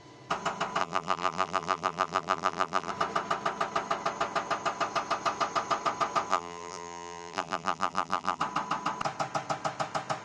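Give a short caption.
Common rail diesel injector firing on a test bench: rapid, even clicking at a steady rate as the injector is pulsed during a delivery test.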